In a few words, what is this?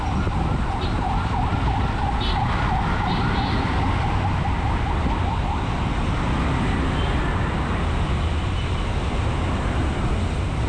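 siren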